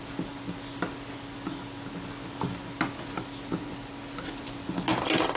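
Small scattered clicks and ticks of fingers working small metal parts on the top cover of a Kodak Retina Reflex S camera, with a quick run of louder clicks near the end, over a faint steady hum.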